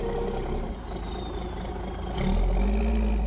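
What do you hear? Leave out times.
Hay squeeze engine running.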